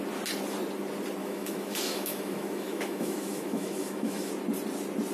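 Marker pen writing on a whiteboard: a few short strokes, the clearest about half a second and two seconds in, then lighter taps, over a steady low hum.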